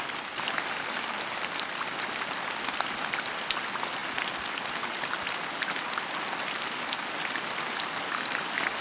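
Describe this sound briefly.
Heavy rain falling steadily, with many sharp, separate drop hits close by over the constant hiss of the downpour.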